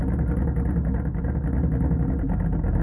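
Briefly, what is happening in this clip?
1974 Plymouth Scamp's 318 V8 running through headers with the exhaust cutouts open.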